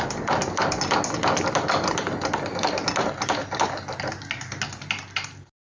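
Wire whisk beating thick pancake batter in a bowl, clicking against the bowl's sides about four times a second with a wet, sloppy stir underneath; it stops abruptly near the end.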